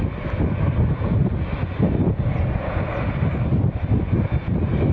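Boeing 787 Dreamliner's twin jet engines running, a steady rumble with a hiss above it.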